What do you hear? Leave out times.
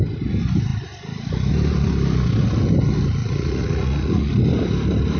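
Mahindra Gusto 125 scooter on the move.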